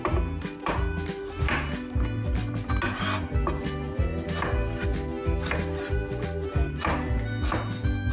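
Chef's knife cutting a raw potato on a plastic cutting board: a string of sharp knocks as the blade strikes through to the board, at an uneven pace of about one and a half a second.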